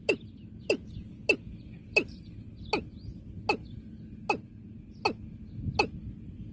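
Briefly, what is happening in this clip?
Male watercock calling.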